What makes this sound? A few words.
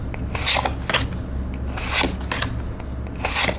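trading cards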